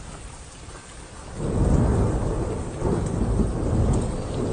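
Rain falling steadily, then thunder breaking in about one and a half seconds in and rumbling on loudly, swelling again twice.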